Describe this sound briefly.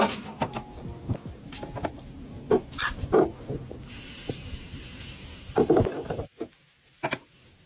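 Handling sounds of glassware.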